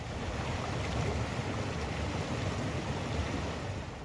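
Steady rush of water flowing along a narrow stone-lined channel.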